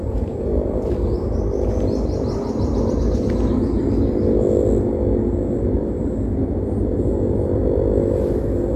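A steady mechanical engine hum under low rumble on the microphone, with a bird giving a quick run of high chirps, rising step by step, about one to three seconds in.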